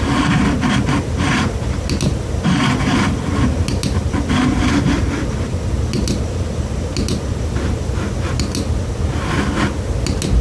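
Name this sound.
computer mouse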